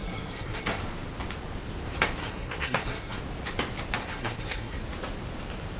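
A juvenile herring gull's feet stepping on plastic sheeting, giving faint, irregular light clicks and crinkles, most of them bunched between about one and a half and four and a half seconds in.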